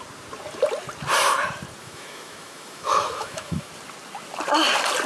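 A woman's sharp gasping breaths as she wades into icy snowmelt lake water, the cold taking her breath. There are about four gasps, the loudest near the end.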